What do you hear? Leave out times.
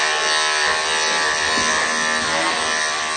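Wahl electric pet clippers buzzing steadily as they shave through a Persian cat's long coat.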